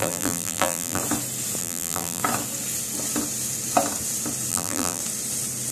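Chopped onions sizzling in hot ghee in a non-stick kadai, with a steady high sizzle, while a wooden spatula stirs them, scraping and tapping the pan at irregular moments. The onions are being lightly sautéed.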